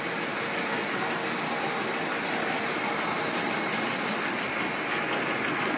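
Filled-snack extrusion production line running: a steady, even machinery noise with a faint constant hum, without any change or knock.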